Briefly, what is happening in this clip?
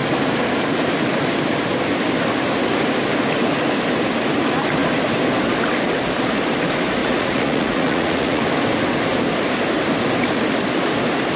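Stream water flowing in a steady, even rush.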